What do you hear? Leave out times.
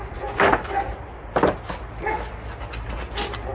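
Wooden tongue-and-groove boards knocking and clattering against each other as they are picked up from a pile and handled: a run of sharp, irregular wooden knocks.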